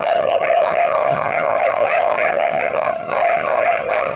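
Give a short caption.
Dogs fighting, with barking, yipping and whining.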